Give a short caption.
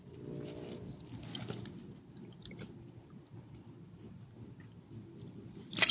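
Small dog chewing from a person's hand, faintly.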